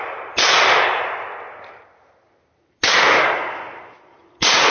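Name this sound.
pistol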